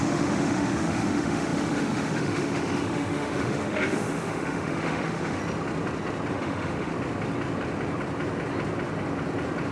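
Passenger train at a station platform: the diesel locomotive's engine runs steadily under a rumble of rail noise, with one short sharp sound about three and a half seconds in.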